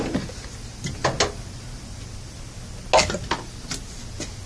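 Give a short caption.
Sparse clicks and knocks of small tools being handled while a screwdriver bit is picked out and fitted to a driver.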